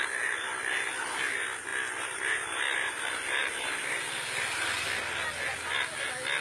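A dense chorus of Indian bullfrogs, the bright yellow breeding males, calling together from a flooded monsoon puddle: many overlapping, honking croaks repeating without a break. It is a monsoon breeding chorus, the males calling to attract females.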